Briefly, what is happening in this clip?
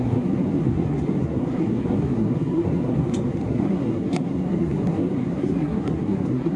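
Steady cabin noise of an Airbus A319 in flight, heard from a window seat beside the wing: the even rush of air along the fuselage mixed with the drone of its CFM56-5B5 turbofan engine, with a faint steady hum in it.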